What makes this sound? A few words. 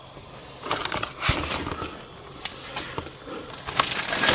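whispering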